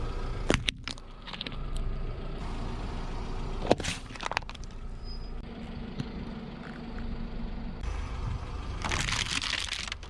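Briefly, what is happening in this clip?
A car idling and creeping forward, its tyre crushing hard objects on asphalt. There is a steady engine hum, with sharp cracks and snaps several times as plastic gives way under the tyre.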